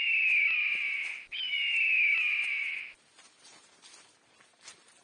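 Two loud, long calls from an animal up in the forest canopy, back to back and each about a second and a half long, with a slight fall in pitch inside each call; soft rustles and steps on leaf litter follow.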